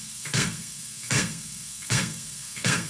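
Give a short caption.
Bass drum kicked with a foot pedal's beater, played flat-foot.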